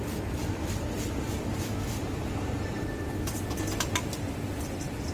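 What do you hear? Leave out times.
Wire fry basket shaken over a stainless steel bowl to drain oil from fried potato wedges.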